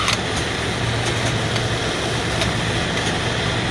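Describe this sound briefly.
Backpacking stove on a screw-on gas canister burning steadily with a rushing hiss under a pot.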